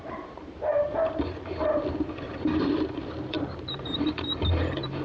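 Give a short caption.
Hunting dog barking repeatedly, in short calls at irregular intervals.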